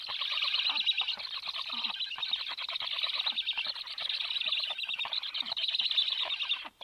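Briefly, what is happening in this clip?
Black stork nestlings giving continuous food-begging calls, a dense, rapidly pulsed sound.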